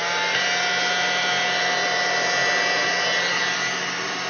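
Hot air rework gun blowing steadily on a circuit board, its fan giving an even rush with a whine in it, as it heats the solder to lift off a small EEPROM chip.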